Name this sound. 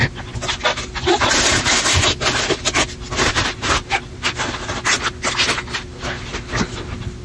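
stroller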